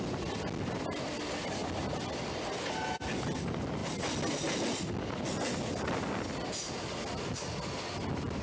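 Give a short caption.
Steady running noise of a suburban local train heard from an open door or window as it moves along the track.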